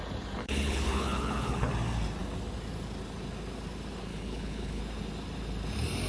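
Land Rover Defender engine running and revving while driven over dirt, its exhaust loud, with a short rise in revs about half a second in. Near the end a warbling high-pitched call cuts in briefly over the engine.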